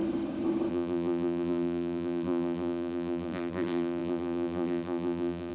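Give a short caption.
Electric potter's wheel motor running at a steady speed with a constant low hum, a few brief clicks and scrapes over it.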